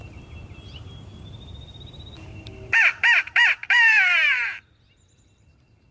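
Crow cawing loudly: three short caws about two and a half seconds in, then a longer, harsher call that falls in pitch and cuts off about four and a half seconds in.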